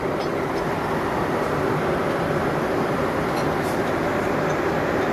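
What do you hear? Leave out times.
Steady airliner cabin noise in flight: the constant rush of air and jet engines, with a few faint ticks over it.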